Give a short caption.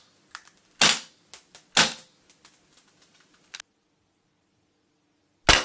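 VFC FNX-45 Tactical gas blowback airsoft pistol, fitted with a suppressor, firing single shots.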